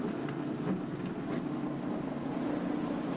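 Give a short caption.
Hobart 60-quart mixer.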